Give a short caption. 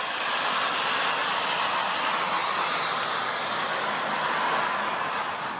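Jet engine noise of an Airbus A350's Rolls-Royce Trent XWB turbofans as the airliner climbs away and banks.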